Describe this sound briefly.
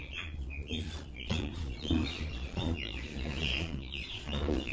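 Small birds chirping in short, quick calls repeated over and over, over a low steady background rumble.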